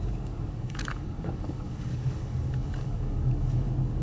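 Car engine and road noise heard from inside the cabin while driving and turning: a steady low rumble, with a brief click about a second in.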